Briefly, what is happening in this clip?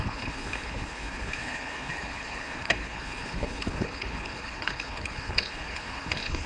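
Wind buffeting the microphone of a camera on a moving road bicycle, over the rolling noise of a pack of road bikes.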